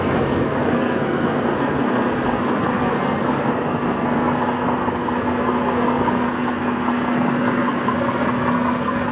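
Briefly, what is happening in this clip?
Diesel semi-truck engines idling in a steady rumble.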